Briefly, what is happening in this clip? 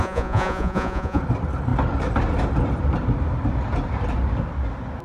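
Articulated electric trams rolling past on street track: a low rumble with repeated sharp clacks and knocks from the wheels over the junction's rails.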